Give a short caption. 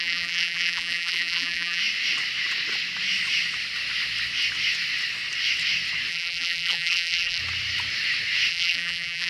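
Steady high-pitched chorus of night insects trilling without a break, with faint scattered clicks of raccoons chewing and picking at food on a wooden table.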